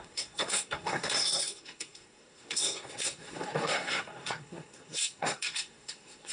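Lightweight aluminium cot poles clinking and clicking as their sections are fitted together and handled, with a brief metallic ring about one and a half seconds in.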